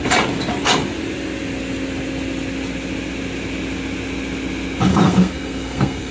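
Mini excavator's engine and hydraulics running steadily while the bucket pushes a large boulder, with a few short knocks, the loudest about five seconds in.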